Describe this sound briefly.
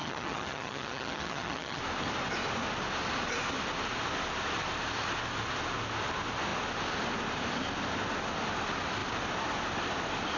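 Steady road-traffic noise: an even rumble of vehicle engines and traffic that holds level throughout, with no sudden sounds.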